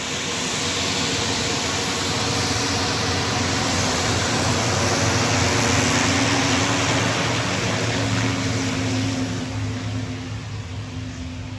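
Cessna Conquest II's twin Garrett TPE331 turboprop engines running at taxi power as the aircraft taxis past: a steady turbine hiss over a low propeller hum. It is loudest about five and a half seconds in and fades as the plane turns away.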